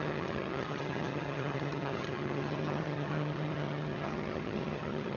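Steady low mechanical hum over an even rush of air noise in a stairwell, with a few faint footsteps going down concrete stairs.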